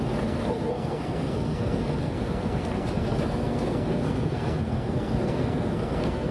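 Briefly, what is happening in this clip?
Continuous heavy rumble of a ship's engines and hull working through a storm at sea, mixed with wind and sea noise.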